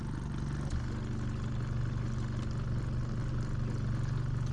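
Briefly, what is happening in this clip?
Outboard motor running steadily at trolling speed, a low drone whose pitch and level shift a few times.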